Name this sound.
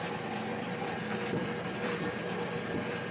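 plastic bag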